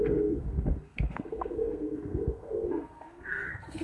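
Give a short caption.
A flock of domestic pigeons, fantails among them, cooing in repeated low hoots, with a few sharp clicks mixed in.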